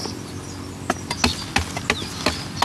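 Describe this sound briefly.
Hand digging tool striking packed earth. A few separate blows.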